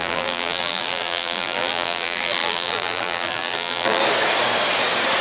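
Electric RC stadium trucks racing on an indoor dirt track: a steady hiss of motors and tyres, with high-pitched whines that rise and fall as the drivers work the throttle.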